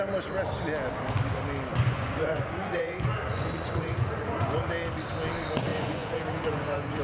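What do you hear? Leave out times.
Basketballs bouncing on a hardwood gym court, mixed with indistinct talking voices.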